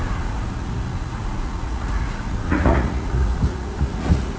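Room tone: a low steady hum with a few soft knocks, about two and a half seconds in and again near the end.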